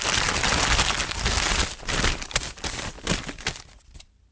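Plastic bag crinkling and rustling as it is handled and opened. The crinkling is dense for the first two seconds, then breaks into a few separate crackles that fade away near the end.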